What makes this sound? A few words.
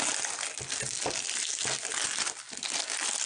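plastic wrapper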